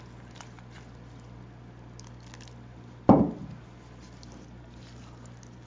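Silicone spatula stirring thick wet vegetable and chickpea-flour batter in a glass bowl: faint wet squishing with small clicks, and one louder thump about three seconds in.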